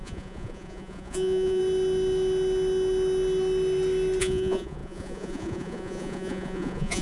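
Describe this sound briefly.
Prague tram running along its track, heard from the driver's cab, with a steady low hum and a few clicks from the wheels and rails.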